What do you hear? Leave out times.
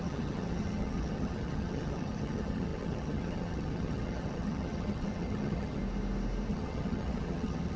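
Steady drone of a parked Boeing 787-9 and its ramp equipment waiting for pushback, a low hum with a faint thin whine held at one level throughout.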